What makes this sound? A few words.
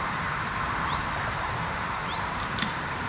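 bird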